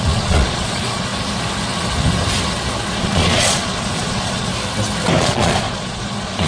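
An oven door being opened and a pan of roasted bell peppers taken out, with a sharp metal clank about five seconds in and a few lighter knocks after it, over a low steady hum.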